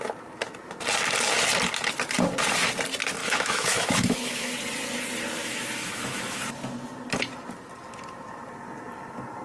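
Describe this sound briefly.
A string of short kitchen food-prep sounds: hands handling food, plastic packaging and utensils, coming in separate irregular bursts with quiet gaps.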